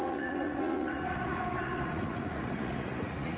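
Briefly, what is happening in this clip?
Grade-crossing bell ringing steadily while a CSX locomotive's multi-chime horn sounds the crossing signal: two long blasts, a short one and a final long one.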